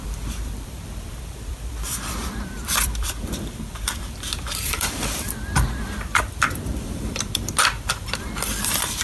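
Plastic-and-metal clicks and handling noise from a Victor CX-51 cassette walkman as its cassette door is opened and snapped shut, a series of sharp separate clicks with brief rustling between them, the loudest about five seconds in.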